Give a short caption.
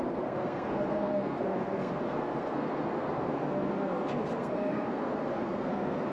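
Steady cabin noise of a Boeing 777-300ER airliner in flight, an even rush that never lets up, with faint voices underneath. A few light rustles of menu pages being turned can be heard.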